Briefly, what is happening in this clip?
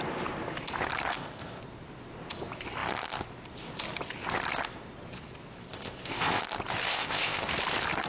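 Paper being crumpled and torn close up, in repeated short, loud rustling bursts.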